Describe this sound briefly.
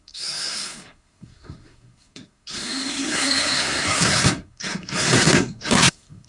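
Cordless drill-driver running in a string of short bursts with pauses between, driving screws through a plywood wall into its framework and drilling pilot holes.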